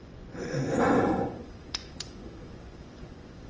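A soft breathy exhale, then two sharp plastic clicks about a quarter second apart from the folded DJI Osmo Mobile 3 gimbal being handled as he tries to unlock it.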